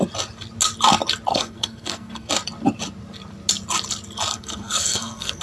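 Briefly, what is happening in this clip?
Close-miked wet chewing and lip-smacking of a person eating rice and curry, a dense run of small sharp clicks, with fingers squishing the rice and curry together on a steel plate.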